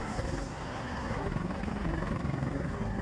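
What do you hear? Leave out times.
Go-kart engine running steadily at speed, heard close up from a camera mounted on the kart.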